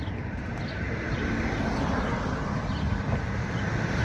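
A car approaching along the street, its tyre and engine noise growing steadily louder, with a few faint bird chirps in the first second or so.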